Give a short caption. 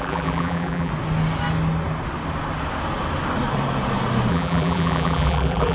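Road traffic: motor vehicles running and passing, a continuous rush of noise with a low engine hum that shifts in pitch.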